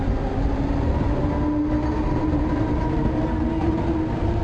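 Regional electric train of double-deck coaches hauled by an E464 locomotive passing close along the platform, with a steady wheel rumble on the rails. Over it a whine rises slowly in pitch as the train gathers speed.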